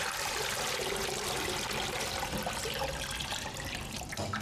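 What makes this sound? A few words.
pouring water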